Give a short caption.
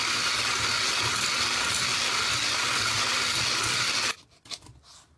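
Electric hand mixer running steadily in three long stretches with short pauses between, its beaters whipping egg whites and sugar in a bowl into meringue foam.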